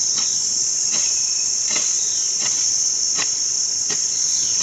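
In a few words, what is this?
insect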